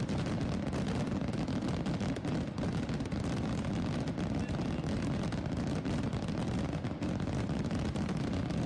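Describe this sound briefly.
Massed barrage of firework rockets (voladores) bursting in the air and over the hillside, thousands of bangs running together into one continuous, very loud din without a break.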